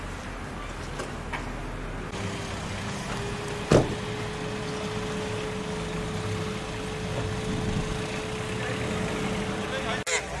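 Outdoor road traffic noise, a steady low rumble, with a steady hum coming in about two seconds in. A single sharp knock about three and a half seconds in is the loudest sound.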